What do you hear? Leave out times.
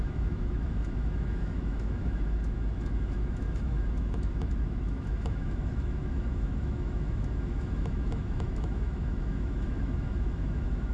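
Passenger jet cabin noise on the approach: a loud, steady low rumble of engines and airflow, with faint steady whining tones above it.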